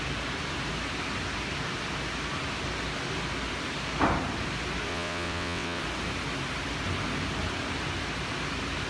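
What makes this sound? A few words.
factory noise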